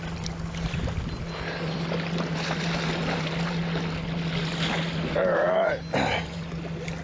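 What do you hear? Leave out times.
Boat motor running steadily at trolling speed, a low hum, with water washing along the hull.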